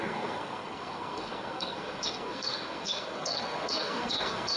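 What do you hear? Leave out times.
Common kestrel calling a rapid kee-kee-kee.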